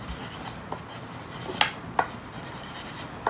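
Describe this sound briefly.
Hand work on a pool cue's new leather tip and shaft.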